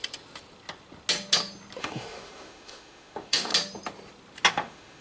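Torque wrench tightening the cylinder head bolts of a 2014 Subaru Forester to 70 foot-pounds. It gives sharp metallic clicks, loudest in pairs about a second in and again near three and a half seconds in, each pair followed by a short low creak as a bolt takes the load.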